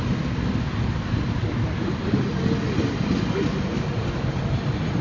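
Metrolink bilevel passenger coaches rolling past at close range, a steady rumble of steel wheels on the rails.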